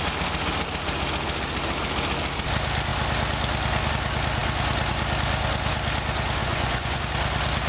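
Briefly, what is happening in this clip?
A 1958 IMZ M-72M motorcycle's side-valve flat-twin engine idles steadily with an even beat. It is running on one cylinder only, because the other has almost no compression.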